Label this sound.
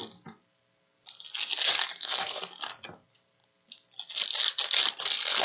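card pack wrapper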